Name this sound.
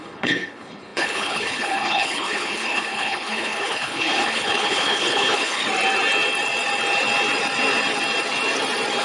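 charcoal forge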